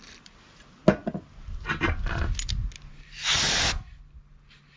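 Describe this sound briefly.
Compressed-air blow gun blowing through a brass carburetor jet to clear its passages.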